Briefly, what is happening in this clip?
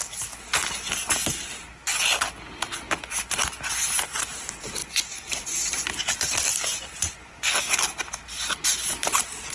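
Clear plastic card sleeves crinkling and rustling as Pokémon trading cards are slid into them one after another, with light clicks and taps of card stock. The sounds are quiet and come in short, frequent bursts of rustle.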